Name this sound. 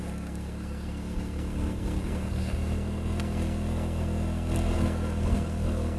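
scooter engine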